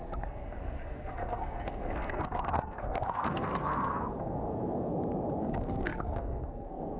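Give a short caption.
Sea water rushing and gurgling, loud and muffled, with a few short knocks scattered through it.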